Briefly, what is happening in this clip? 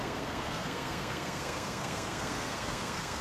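River whitewater rushing steadily and loudly, an even noise without breaks.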